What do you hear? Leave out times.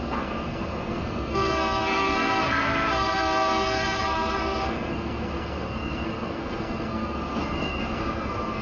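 Rail-mounted cross tie replacement machine's engine running steadily as it works along the track, with two horn blasts over it.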